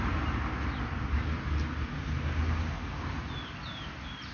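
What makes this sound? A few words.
outdoor ambience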